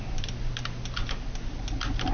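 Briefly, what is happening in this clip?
Scattered computer keyboard key presses and mouse clicks, over a faint steady hum.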